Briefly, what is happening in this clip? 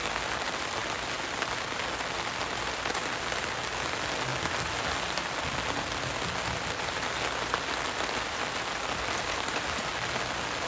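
A steady, even hiss of outdoor noise.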